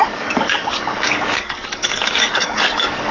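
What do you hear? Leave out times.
Dry ice pellets handled with a gloved hand and dropped into a glass jar of water: a handful of sharp clicks and clinks.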